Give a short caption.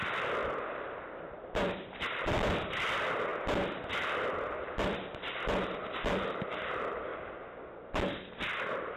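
Rapid semi-automatic gunfire from three AR-15 rifles: about twenty shots in quick, overlapping clusters.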